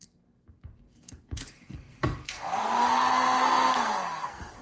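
Handheld heat gun switched on and blowing steadily for about a second and a half, then switched off, its fan hum dropping away as it winds down. It is being used to heat a vinyl gun wrap so it sets. A few light clicks and knocks of handling come before it.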